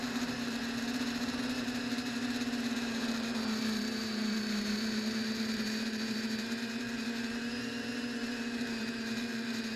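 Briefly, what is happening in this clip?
TBS Discovery clone quadcopter's brushless motors and propellers whining steadily in flight, the pitch wavering slightly now and then as the throttle shifts, picked up by a keychain camera on the frame.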